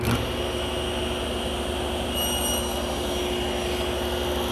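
Table saw just switched on, motor and blade running steadily, with a brief shallow shoulder cut through a small piece of wood about two seconds in. Near the end the saw is switched off and its pitch starts to fall as the blade spins down.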